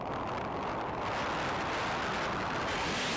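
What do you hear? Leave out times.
Model airplane in flight heard from its onboard camera: a loud, steady rush of wind and propeller noise with a faint steady motor hum underneath.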